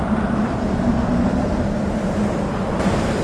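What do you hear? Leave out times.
Sea surf washing in over rocks, swelling and easing in slow surges, with some wind on the microphone.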